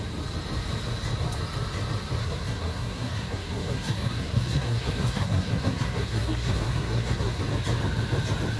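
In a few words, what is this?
steam locomotive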